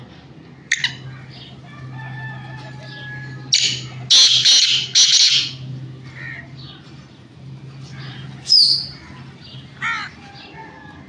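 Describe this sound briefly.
Caged black francolin calling.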